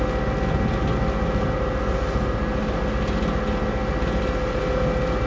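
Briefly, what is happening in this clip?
Steady drone of the car ferry MV Queen of Cumberland under way, heard on its stern deck: a low engine rumble with several steady machinery hums above it.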